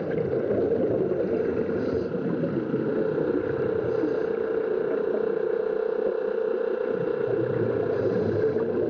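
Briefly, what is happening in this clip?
Steady droning hum over a rushing noise, heard underwater through a submerged camera during a scuba dive.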